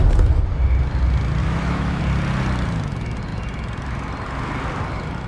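Road traffic: a steady low rumble of vehicles. About one and a half seconds in, one engine rises and then falls in pitch as it passes.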